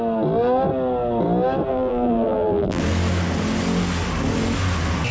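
Small petrol boat engine revving up and down in quick blips, about once a second. About two and a half seconds in it changes to a steady low running note under a loud rushing noise.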